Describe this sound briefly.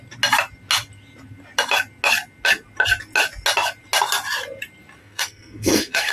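Metal spoon clinking and scraping against a bowl again and again in quick irregular clusters as someone eats from it, with some slurping and mouth sounds between.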